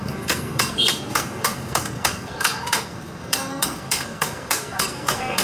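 Steel cleaver chopping the fibrous husk off a young coconut held on a wooden chopping block: a steady run of sharp strikes, about three a second.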